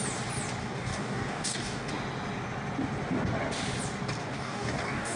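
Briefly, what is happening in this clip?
M&R Gauntlet automatic carousel screen-printing press running, its pneumatic cylinders letting out short, sharp hisses of air at irregular moments as the print heads cycle, over a steady din of shop machinery.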